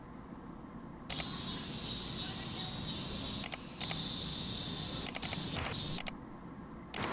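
High, steady insect chorus that starts abruptly about a second in and cuts out and back in near the end, over a low rumble. A few brief knocks come just before the break.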